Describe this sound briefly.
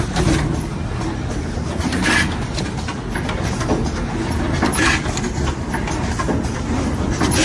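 Automatic wire piercing-connector crimping and assembly machine running: its pneumatic cylinders stroke with short, sharp bursts over a steady mechanical background. The strokes come in irregular groups.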